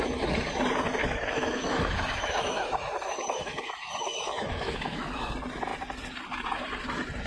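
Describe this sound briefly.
Mountain bike ridden along a dirt trail, heard from a camera strapped to the rider: a steady rush of wind and tyre noise, with a few sharp knocks over bumps.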